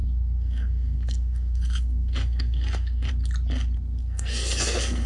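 A person chewing a mouthful of cabbage kimchi close to the microphone, a string of small irregular crunching clicks, with a brief hiss about four and a half seconds in.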